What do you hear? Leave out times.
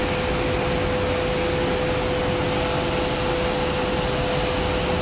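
Steady, loud industrial din of a steel billet continuous casting machine running: an even rushing noise with a constant droning hum.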